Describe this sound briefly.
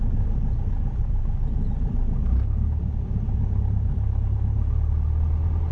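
Piper PA-28's piston engine and propeller running steadily at low taxi power, a continuous low drone heard from inside the cockpit with slight swells in level.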